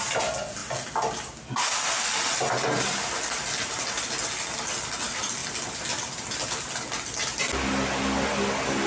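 Metal spatula clicking and scraping against a frying pan of egg, then a sudden surge of sizzling from the egg in hot oil about a second in, easing to a steady sizzle. A low steady hum comes in near the end.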